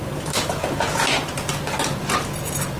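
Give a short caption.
Metal spoon clinking and tapping against a glass dessert cup and a stainless steel pot as pudding and biscuit crumbs are spooned in: a scattered series of sharp clinks.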